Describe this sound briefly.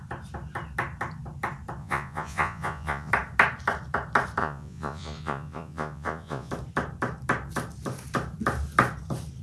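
A white oil pastel tapped again and again onto black paper on a wooden table, dabbing dots.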